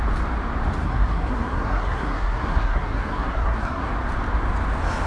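Steady outdoor ambience of distant traffic at night: an even hiss with a low rumble beneath.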